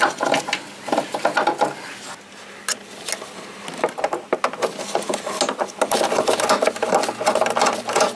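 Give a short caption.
Hand work on the brake lines under a Mercedes-Benz 180 Ponton: metal clicking, tapping and scraping from tools on the pipes and fittings. It comes in irregular bursts.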